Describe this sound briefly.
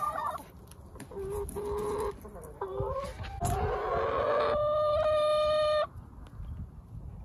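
A flock of chickens clucking and calling close by.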